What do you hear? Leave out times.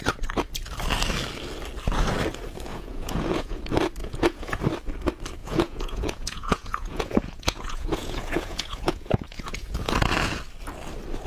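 A person biting and chewing mouthfuls of frozen crushed ice close to a clip-on microphone: a dense, continuous run of crisp crunches and cracks.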